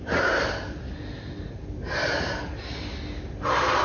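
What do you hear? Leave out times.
A woman breathing hard during an intense leg-kick interval.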